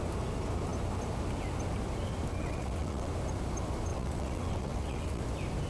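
Gauge One model passenger cars rolling past on the track, a steady low rolling noise of their metal wheels on the rails.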